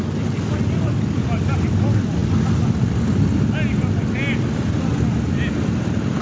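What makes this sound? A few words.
motorcycle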